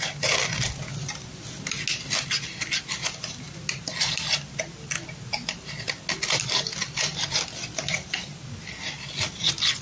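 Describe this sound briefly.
A snap-off utility knife blade shaving curls off a hard, long-dried bar of 72% laundry soap: an irregular run of sharp, dry crackling scrapes and crunches as each curl peels away.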